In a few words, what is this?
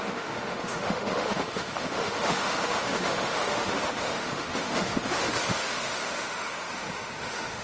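wind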